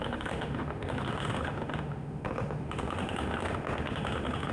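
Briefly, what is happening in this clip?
Continuous typing on a custom keyboard with 55g vintage Cherry MX Black linear switches in an acrylic case: a quiet, steady patter of keystrokes, broken by a few brief pauses.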